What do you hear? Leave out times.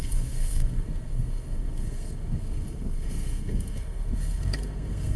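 Low, steady rumble of a car's engine and tyres heard from inside the cabin while driving slowly.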